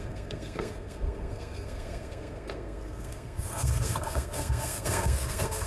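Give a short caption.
Brush scrubbing the plastic inside of a semi-automatic washing machine's tub to loosen built-up grime, in repeated rubbing strokes with a few clicks and knocks.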